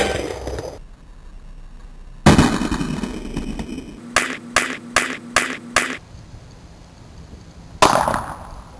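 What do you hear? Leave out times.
Homemade airsoft grenades going off: a string of sharp bangs and pops at irregular spacing.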